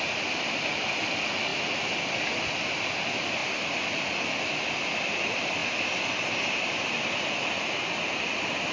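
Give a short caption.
River rapids rushing: a steady, even rush of water.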